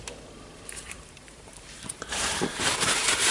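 Workbench handling noises: a few light clicks, then about a second and a half of rustling with small clicks in it, ending in a short knock.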